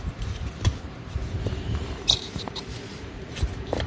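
Scattered small clicks and knocks of a carburetor and its rubber hoses and clamps being twisted and worked loose by hand, with two sharper knocks about one second and two seconds in, over a low handling rumble.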